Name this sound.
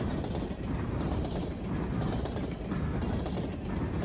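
freight train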